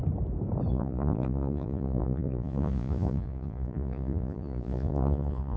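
Harbour waterside ambience: a steady low rumble with wind noise on the microphone, a few soft clicks, and two brief hissy swells.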